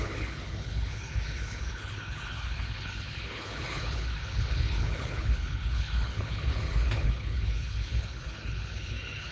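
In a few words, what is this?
TV speaker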